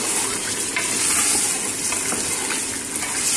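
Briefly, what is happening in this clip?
Raw beef mince sizzling in hot oil with onions and garlic-ginger paste while a wooden spoon stirs it round an aluminium pot: the sizzle swells with each stroke, and the spoon taps sharply against the pot a few times.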